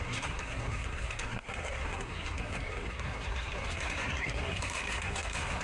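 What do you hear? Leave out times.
Footsteps crunching over dry fallen leaves and twigs.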